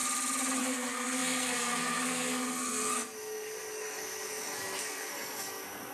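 Wood lathe spinning an ash blank while a narrow 3 mm cutting tool bores into its end grain, a loud scraping cut with shavings flying. About three seconds in the tool is lifted away and the cutting stops abruptly, leaving the lathe running with a steady motor hum.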